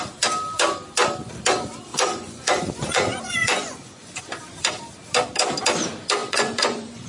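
Hammer blows on a steel UD truck chassis frame: sharp metal strikes about two to three a second, each ringing briefly, with short pauses about halfway through and again near the end.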